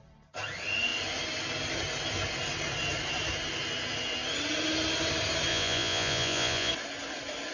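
Handheld electric mixer whisking double cream in a glass bowl towards soft peaks. The motor switches on about half a second in with a steady whine, which rises slightly about halfway through, then quietens and fades near the end.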